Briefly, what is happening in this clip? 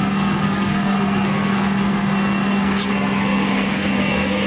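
Heavy diesel engines of a truck and a Wirtgen cold milling machine running steadily, a constant low drone heard from inside the truck's cab.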